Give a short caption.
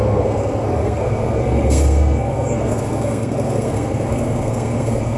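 Cummins ISL diesel and Allison B400 automatic transmission of a New Flyer D40LF bus heard from inside the cabin, the transmission running without torque-converter lockup.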